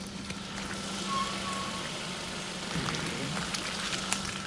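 Light drizzle falling on foliage and a wet dirt road: a soft steady hiss with scattered small drop ticks, over a faint steady hum.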